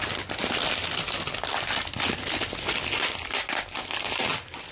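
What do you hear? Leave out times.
Plastic bags and packaging crinkling and rustling as they are handled.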